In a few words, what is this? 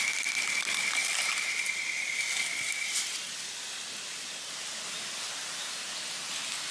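echidna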